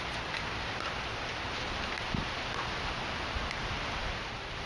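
Plastic pickleball being tapped with a paddle on soft spin dinks and bouncing on the hard court: a few sharp clicks about a second apart, the loudest about a second in, with one dull low thump a little past two seconds, over a steady background hiss.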